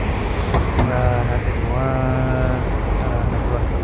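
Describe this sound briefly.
Steady low rumble of city traffic and wind on the microphone.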